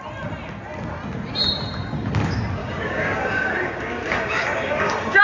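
Basketball dribbled and bouncing on a gym's hardwood floor amid the hubbub of a youth game, with a brief high squeak about one and a half seconds in. Near the end a spectator gives a loud shout.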